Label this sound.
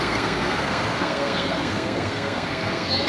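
traffic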